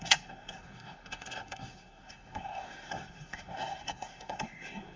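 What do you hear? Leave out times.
Irregular small plastic clicks, taps and rattles from steering-column trim and switch parts being handled and pushed into place, with wiring connectors being fitted together.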